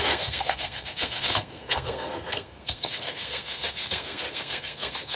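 Ink blending tool rubbed over paper in quick, short strokes, working Vintage Photo Distress ink into the paper to age it. Faint, even rubbing that stops briefly about two seconds in, then carries on.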